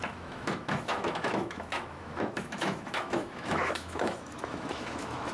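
Keys jingling and a string of metallic clicks and knocks at a car door as it is unlocked and opened.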